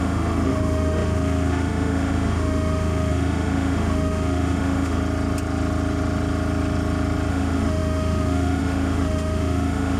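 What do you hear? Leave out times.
A machine's motor running steadily at a constant pitch, with a couple of light metal clinks from hand tools.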